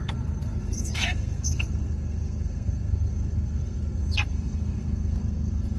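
Young macaques giving short, high-pitched squeaks, four in all, each sliding quickly down in pitch; the loudest comes about a second in.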